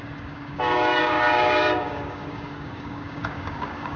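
Train horn sounding one blast of about a second, beginning about a second in, with the next blast starting at the very end. A steady hum runs underneath.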